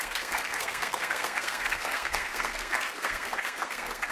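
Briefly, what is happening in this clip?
Audience applauding.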